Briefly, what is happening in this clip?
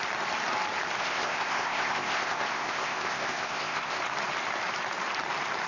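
Church congregation applauding: dense, steady clapping from many hands.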